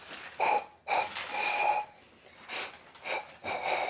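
A child's breathy puffs close to the microphone, several short ones and one longer one about a second in that carries a thin steady tone.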